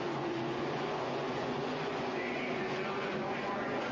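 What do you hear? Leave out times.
A pack of winged sprint cars racing on a dirt oval, their V8 engines running loud and steady in a dense, overlapping drone, the pitch swelling and falling as cars pass through the turns.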